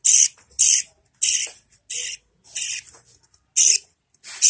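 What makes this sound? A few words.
budgerigar chick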